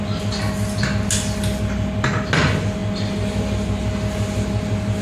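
Aluminium window frame with a glass pane being handled: a few light clicks and one sharp knock of the aluminium profile about two seconds in, over a steady low hum.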